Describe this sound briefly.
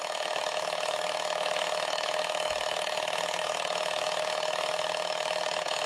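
Small kit-built hot-air Stirling engine, fired by a spirit burner and lubricated with graphite powder, running.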